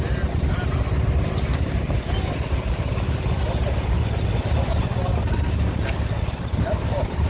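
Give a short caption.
Police motorcycles idling, a steady low rumble.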